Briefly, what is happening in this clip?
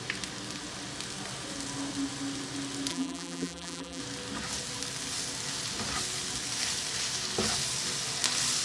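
Cubes of fried meatloaf and tofu sizzling in a frying pan while mayonnaise is stirred through them. After a short break, a series of sharp, ringing clinks of utensil, pan and plate as the food is served out.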